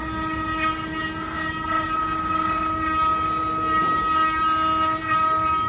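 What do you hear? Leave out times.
Multi-spindle 4-axis CNC wood router running, its spindles whining at a steady pitch while the cutters carve solid wood blanks, with the rough, uneven noise of the cutting underneath that swells and eases.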